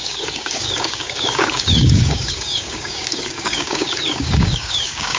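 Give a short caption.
Running water pouring into a plastic basket of toys, splashing and trickling as a hand stirs the toys in the water, with a few soft thumps.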